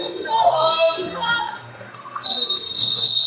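A referee's whistle blown in one long, shrill blast starting a little under two and a half seconds in, stopping the action as the wrestlers go out of bounds. Under it, the steady chatter of a crowd in a big hall.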